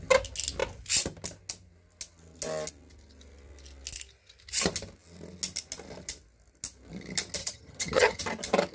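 Beyblade spinning tops clacking against each other and the plastic stadium walls in a battle: bursts of sharp plastic-and-metal clicks and rattles, loudest about four and a half seconds in and over the last couple of seconds.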